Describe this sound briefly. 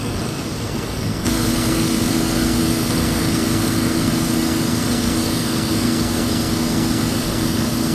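Cotton candy machine's spinning head running with a steady motor hum as sugar floss is spun. The hum's pitch and level change abruptly a few times.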